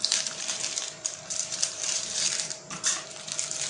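Thin clear plastic sleeve crinkling and rustling in irregular bursts as hands pull a smartphone telescope lens out of it.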